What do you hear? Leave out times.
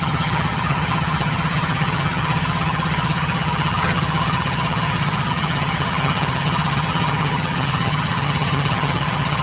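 Woodland Mills HM130MAX Woodlander portable sawmill's gas engine idling steadily, with no cut being made.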